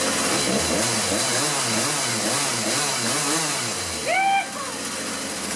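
Poulan Pro 40cc two-stroke chainsaw engine idling on the bench, its note wavering up and down about two to three times a second. A short higher-pitched whine comes about four seconds in.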